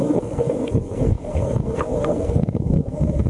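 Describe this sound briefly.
Underwater sound picked up by an action camera in its waterproof housing: a muffled, uneven low rumble of water moving around the camera as the snorkeler swims, with a few faint clicks.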